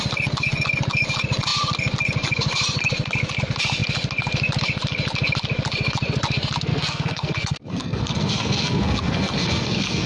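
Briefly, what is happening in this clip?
Horse hooves clip-clopping on asphalt as a horse-drawn two-wheeled cart (tonga) trots along, with the rattle of its spoked wheels on the road.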